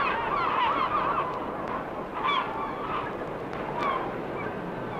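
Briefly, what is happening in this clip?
Seagulls calling.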